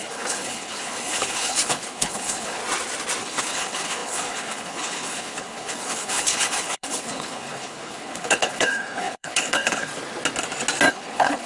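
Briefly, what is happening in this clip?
Raw king prawns being handled by gloved hands in a stainless steel bowl and on paper towel: scattered clicks and light knocks against the metal.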